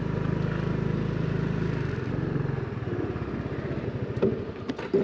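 Motorbike engine running at low speed, dropping into a slower, pulsing idle about two seconds in, with a couple of brief louder sounds near the end.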